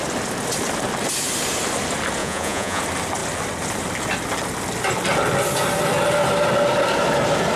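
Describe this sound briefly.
Scania R520 V8 diesel tractor unit pulling a heavy low-loader with an excavator aboard past at low speed, the engine drone steady and low.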